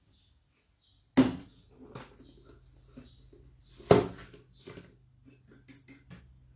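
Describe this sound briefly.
A decorated box-shaped vase handled on a tabletop as it is turned around.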